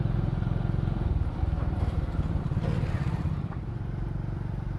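A vehicle engine running steadily while under way, heard from on board as a dense, low pulsing rumble that eases slightly a little past halfway.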